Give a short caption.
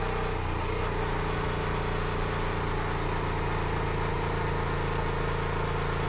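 Yamaha FZ-07's parallel-twin engine running at a steady road speed under a broad rushing hiss.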